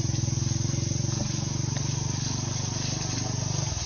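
A small engine running steadily, low in pitch with a fast, even pulse, dipping briefly near the end. A steady high hiss lies behind it.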